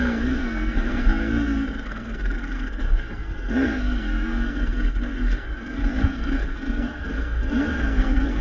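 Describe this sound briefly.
KTM dirt bike engine fitted with a SmartCarb carburettor, revving up and down over and over as the bike climbs rough single track. A low rumble runs underneath, with occasional sharp knocks as the bike bounces over rocks.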